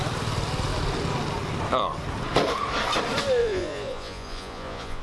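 Street traffic with a road collision: a sudden crash about one and a half seconds in, then a few more knocks and clatters.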